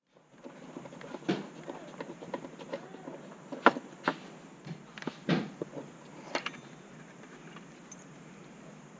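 Scattered light clicks and knocks of hands handling bolts and fittings at the base of a car seat, the sharpest about three and a half seconds in, over a faint steady hiss.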